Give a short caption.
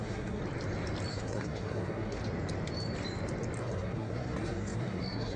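Two cats eating chunks of wet cat food from a plastic bowl: small wet chewing clicks and smacks scattered through a steady low background hiss, with a few short, high peeps.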